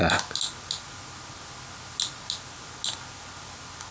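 Short, sharp computer-mouse clicks, about four in the first second and three more a second later, as shapes are drawn with a whiteboard ellipse tool. A brief low voice sound comes just at the start.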